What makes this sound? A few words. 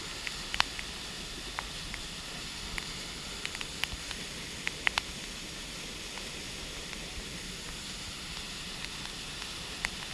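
waterfall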